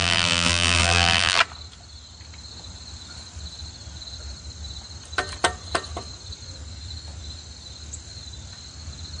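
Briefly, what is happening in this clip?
Craftsman 25cc four-stroke mini cultivator engine running, its speed rising and falling.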